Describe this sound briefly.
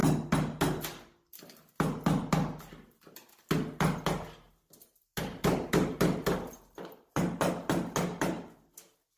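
Hammer striking a chisel against tile and the old shower valve in a cut-out in a tiled shower wall, chipping the valve out to get at the water lines behind.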